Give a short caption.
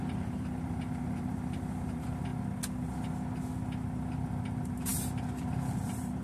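Peterbilt dump truck's diesel engine idling, heard from inside the cab.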